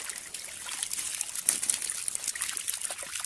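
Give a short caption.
Dozens of small fish flapping and slapping on wet mud as a full cast net is emptied, with water dripping from the mesh.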